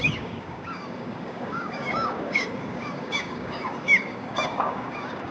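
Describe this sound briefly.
Gulls calling: a series of short, rising and falling cries.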